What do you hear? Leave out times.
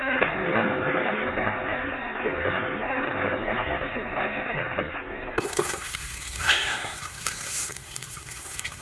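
Water poured in a stream, splashing over the skin of a whole pig carcass on the ground.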